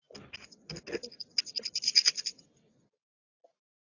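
Scratchy rustling noise made of rapid clicks, stopping a little before three seconds in.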